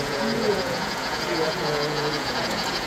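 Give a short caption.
Three-rail O-gauge model trains rolling around the layout track, with a constant murmur of people talking in the room.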